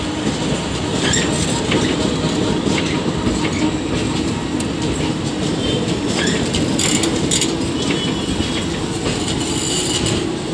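Passenger train coaches rolling slowly along a platform: a steady rumble of wheels on rail, with scattered short squeaks and clicks from the wheels and couplings.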